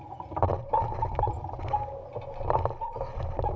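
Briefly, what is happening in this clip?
Electric-powered Allis-Chalmers Model G tractor running through the rows with its basket weeder, a steady wavering hum under frequent knocks and rattles from the tractor and implement.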